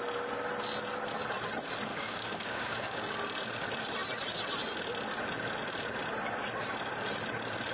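Steady road and engine noise inside a car cruising at highway speed.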